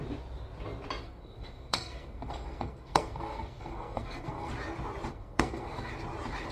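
Wooden spoon stirring a paprika-tomato sofrito into wheat and chickpea broth in an enamel pot, the liquid swishing, with four sharp knocks against the pot.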